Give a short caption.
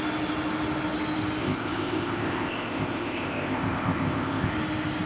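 Twin-engine jet airliner's turbofan engines on approach and landing.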